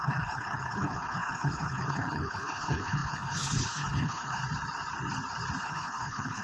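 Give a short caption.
Diesel truck engine running as the truck reverses slowly.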